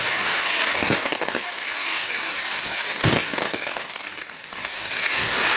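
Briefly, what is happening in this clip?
Aerial fireworks display.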